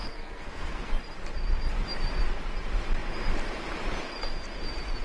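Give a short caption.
2022 Ford Ranger pickup crawling down a rough, rocky four-wheel-drive trail: a loud, steady rumble with continuous rattling and clatter from the truck jolting over rocks.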